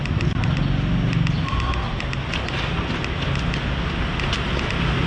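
Busy city street ambience: motor traffic running close by, with a rapid light ticking over it.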